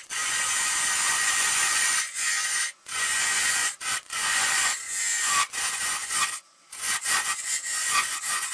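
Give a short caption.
Hand-held turning tools cutting a spinning log blank on a wood lathe. Early on the tool meets the uneven, bark-covered surface in many short, rapid bursts of scraping. Later, on the rounded blank, the cuts run in longer, steadier stretches with sudden breaks between them.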